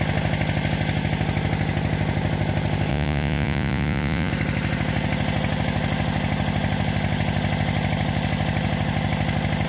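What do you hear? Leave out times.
A steady low motor drone.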